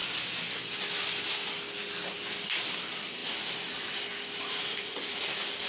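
Plastic supermarket bag wrapped around a guava rustling and crinkling as it is handled and untied, with one sharp click about two and a half seconds in.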